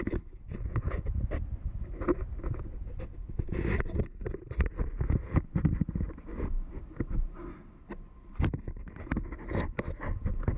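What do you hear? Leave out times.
Handling noise from an action camera gripped and moved by hand: fingers rubbing and knocking on the housing right at its microphone, with irregular clicks, scrapes and a low rumble.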